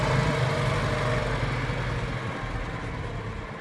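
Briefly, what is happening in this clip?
Tractor engine running steadily in a hay field.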